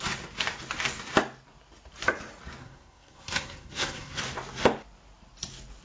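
Kitchen knife cutting through a head of white cabbage around its tough core and striking a wooden cutting board: about ten sharp, irregularly spaced cuts, some in quick pairs.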